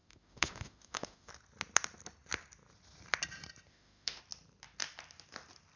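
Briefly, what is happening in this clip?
Domestic cat purring close to the microphone.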